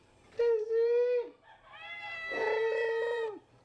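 A young cat meowing twice, the first call short and the second longer, about a second and a half.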